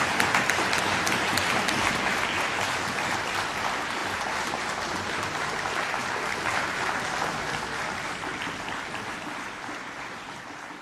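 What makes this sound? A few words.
applause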